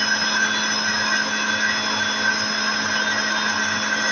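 Electric mixer-grinder motor running steadily with a constant hum, its jar loaded with chopped onion for grinding.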